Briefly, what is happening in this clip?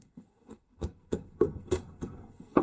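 A wood chisel paring and scraping across a wooden workbench top in about ten short, irregular strokes, clearing splinters from the board.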